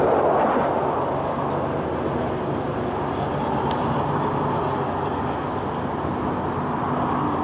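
Car engines running steadily amid traffic noise, briefly louder about half a second in.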